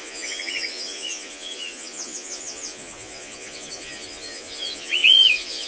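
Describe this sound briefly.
Wild birds singing and calling.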